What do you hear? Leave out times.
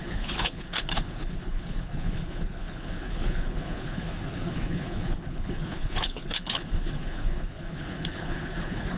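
Car driving on a snow-covered road, heard from inside the cabin: a steady low rumble of engine and tyres.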